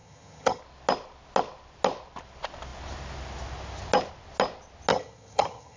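A steel bar jabbed repeatedly down into the opened cells of a lead-acid car battery, giving sharp knocks with a brief metallic ring about two a second: five in a row, a pause of about two seconds, then four more. The bar is working at the lead plates, which have swollen and are packed tight in their cells.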